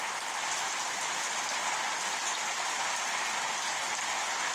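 Heavy rain mixed with hail pelting a garden: a dense, steady hiss of falling drops and stones.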